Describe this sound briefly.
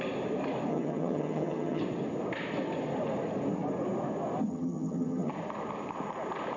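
Sharp clacks, many in quick succession, as a long staff and a three-section staff strike each other in a sparring duel, over steady crowd noise in a large arena hall.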